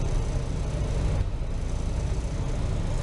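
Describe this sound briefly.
Ferry boat's engine running with a steady low rumble, heard from inside the passenger cabin.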